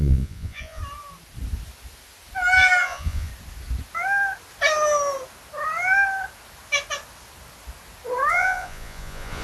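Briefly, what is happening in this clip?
A cat meowing repeatedly.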